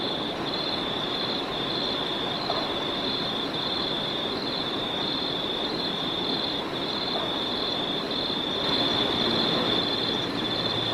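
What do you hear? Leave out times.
Night-time field ambience of a cricket chirping: a faint, high-pitched chirp repeating at an even rhythm throughout.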